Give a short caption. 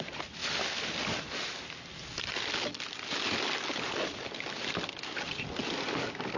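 Plastic bags, cardboard and a paper gift bag rustling and crinkling as gloved hands dig through trash, with a steady stream of crackles and a few light knocks.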